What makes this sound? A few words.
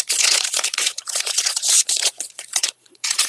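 foil wrapper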